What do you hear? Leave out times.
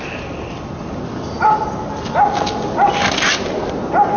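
A dog barking in short single barks, about ten of them in loose groups of two or three.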